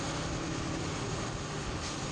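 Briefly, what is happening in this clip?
Autocar WX64 Heil Rapid Rail side-loader garbage truck heard from inside its hopper.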